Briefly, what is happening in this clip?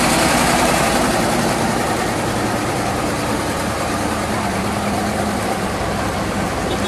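Heavy diesel truck engine running at low speed as the truck pulls slowly past.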